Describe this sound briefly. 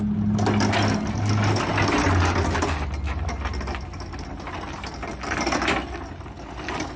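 Two old wheelchair motors driving a mower chassis through roller chains: a low electric motor hum under a loud rattle and clatter from the chains, with scattered clunks as it moves and changes direction. The chain noise comes from loose, worn sprockets on an ungreased shaft.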